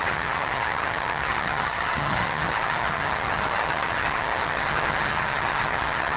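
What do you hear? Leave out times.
Steady hiss of rain falling around a railway platform.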